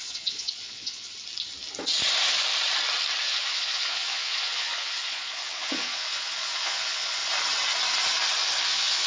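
Freshly washed mustard greens hit hot oil in an iron kadai over a wood fire, setting off a sudden loud sizzle about two seconds in. The sizzle keeps up steadily as the steaming greens are stirred, with one soft knock partway through. Before the greens go in there is only faint crackling.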